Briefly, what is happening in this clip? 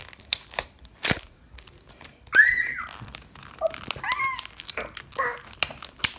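Plastic film and blister-pack packaging being crinkled, crackled and torn open by hand.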